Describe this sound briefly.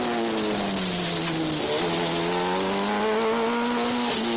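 Formula Student race car engine heard on board, its pitch repeatedly climbing under acceleration and dropping away as the car slows for the next corner.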